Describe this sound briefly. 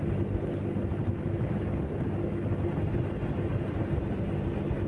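Small motorcycle engine running under way, heard from the rider's seat.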